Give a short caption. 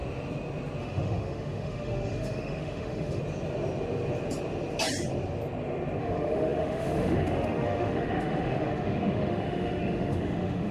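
Alstom Citadis 302 tram running steadily along its track, heard from inside the front of the car: a continuous rumble of wheels and running gear.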